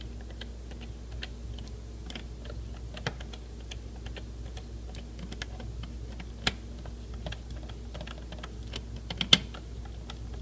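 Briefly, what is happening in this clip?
Small irregular clicks and ticks of a screwdriver working the screw terminals of a plastic thermostat wall plate.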